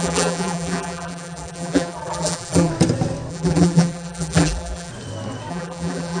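Hinged bubble-waffle irons being handled and turned on their stands by their wooden handles: metal clanks and clicks, two sharp knocks standing out about 2.5 and 4.5 seconds in, over a low steady hum.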